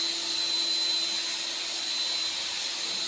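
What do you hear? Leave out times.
Steady, even hiss with a faint constant hum and a thin high tone underneath; nothing starts or stops.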